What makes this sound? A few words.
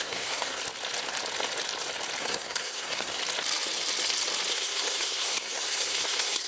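frying food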